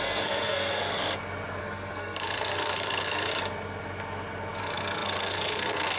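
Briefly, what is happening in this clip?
Skew chisel cutting a spinning myrtlewood cylinder on a Delta 46-460 wood lathe: a steady scraping shave of wood over the constant hum of the lathe motor. The cut breaks off for a moment several times as the tool is lifted away.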